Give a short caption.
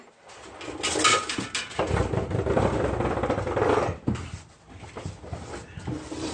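Rustling and scraping of a person crawling in under a car.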